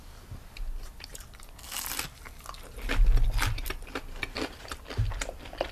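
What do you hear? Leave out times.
Fried battered shrimp being bitten and chewed, with crisp crunches and crackles scattered throughout and a few soft low thuds of chewing.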